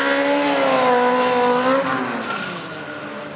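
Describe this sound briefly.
Sport motorcycle engines revving hard and dropping back in repeated waves, their pitch rising and falling during stunt riding.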